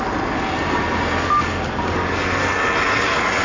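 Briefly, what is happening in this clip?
Steady city road traffic.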